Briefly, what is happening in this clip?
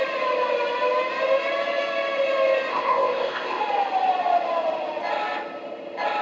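Lionel 36730 U.S. Army sound car playing a recorded air-raid siren through its speaker.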